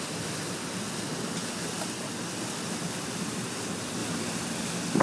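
Steady low rumble of a passenger boat under way: its engine and the rushing wake, mixed with wind on the microphone. A brief, much louder burst comes near the end.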